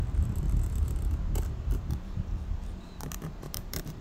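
Computer keyboard typing: a single key click, then a quick run of keystrokes in the last second, over a low rumble that eases off.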